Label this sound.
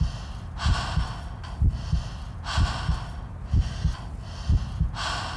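breathing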